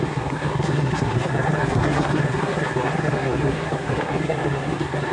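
Motorcycle engine running with a steady hum, heard from the bike being ridden.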